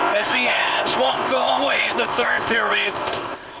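A man's voice talking, as in broadcast hockey commentary, with a short hiss just before the end after a brief lull.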